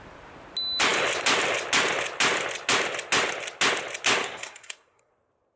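A shot-timer app beeps once, then a Remington 870 pump-action shotgun fires eight shots as fast as it can be pumped, about two a second, the last about a second before the end.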